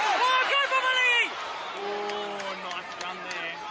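A young man's excited shouting in drawn-out, sung-out calls for the first second and a half, then a lower, quieter held voice about two seconds in, over the steady murmur of a stadium crowd.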